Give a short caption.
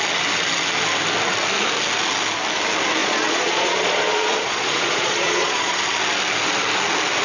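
Many demolition derby cars' engines revving at once, their pitch rising and falling over a steady wash of noise, with scattered impacts as the cars ram one another.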